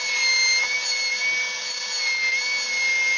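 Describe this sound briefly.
Mini rotary tool with a mounted grinding stone spinning at high speed against an iron nail, grinding it down. A faint, steady high whine that dips briefly in pitch several times as the stone bears on the nail.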